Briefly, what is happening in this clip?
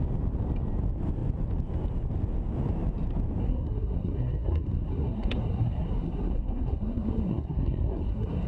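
Steady wind buffeting the camera microphone on a hang glider in flight, a dense low rushing noise.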